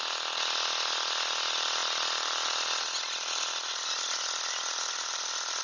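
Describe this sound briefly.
Small diesel engine driving the water pump for jet-drilling the well, running steadily. It is heard thin and hissy, with little of its low end.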